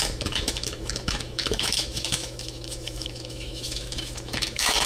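Small clicks and taps of hands handling a plastic Apple USB-C power adapter, with a short rustle near the end.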